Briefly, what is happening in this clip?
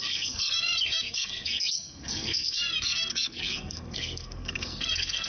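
A flock of caged zebra finches calling and singing at once: a continuous, busy chatter of many short, high chirps and calls overlapping one another.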